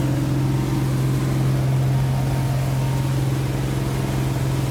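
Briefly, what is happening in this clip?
Whittley cabin boat's engine running steadily at cruising speed of about 20 knots, a constant low drone, with wind and water rushing past the hull.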